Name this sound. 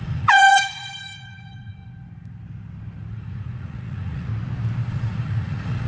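air horn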